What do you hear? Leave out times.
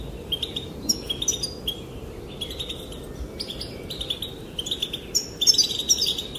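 European goldfinch twittering: rapid, high chirps and trills in quick runs.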